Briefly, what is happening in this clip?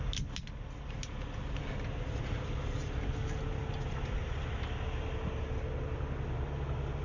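Heavy truck engine idling steadily.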